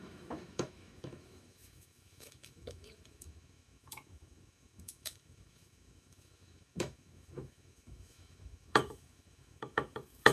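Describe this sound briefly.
Scattered small clicks and taps of plastic dropper bottles of ink reinker being handled and dripped into a small glass mason jar of dye.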